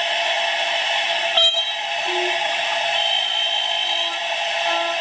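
CNC router spindle running at speed with a steady high whine as its small bit cuts the wooden workpiece, with short tones that come and go and a sharp knock about one and a half seconds in.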